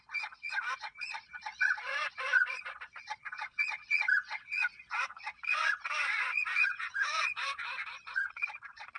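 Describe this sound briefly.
Duck calls: many short quacking calls overlapping in a dense, unbroken chorus.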